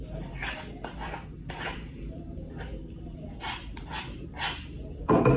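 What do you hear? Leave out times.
Spatula scraping and tapping in a plastic mixing bowl while scooping whipped shea butter: a scatter of soft scrapes and clicks.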